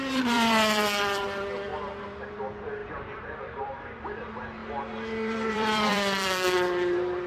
Unnamed Road, Derby, UK - British Motorcycle Grand Prix 2004 ... 125 ...
British Motorcycle Grand Prix 2004 ... 125 qualifying ... one point stereo mic to mini-disk ...
July 2002